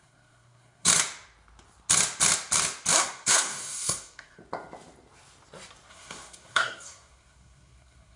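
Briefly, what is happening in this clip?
Pneumatic impact wrench firing in repeated short bursts as it hammers out the bolts holding a brake rotor to a wheel hub.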